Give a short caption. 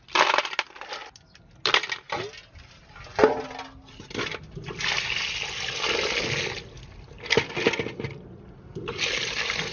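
Apple snail shells clattering against each other and on a metal basin as they are handled and dropped in.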